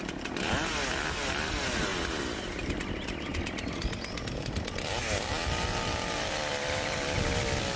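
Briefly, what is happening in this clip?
Chainsaw running, its engine note wavering up and down as it works.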